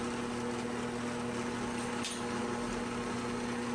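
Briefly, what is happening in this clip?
Sunbeam MixMaster Heritage Series stand mixer's 350-watt motor running at a steady pitch, its beaters mixing flour into cookie dough in a steel bowl. Several short sharp clicks are scattered through.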